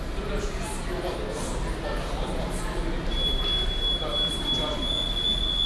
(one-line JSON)
{"title": "Carrefour TanXin Store, New Taipei City - In supermarkets", "date": "2016-03-11 21:19:00", "description": "In supermarkets\nBinaural recordings\nSony PCM D100+ Soundman OKM II", "latitude": "25.19", "longitude": "121.44", "altitude": "32", "timezone": "Asia/Taipei"}